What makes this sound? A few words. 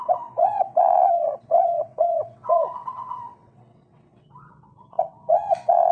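dove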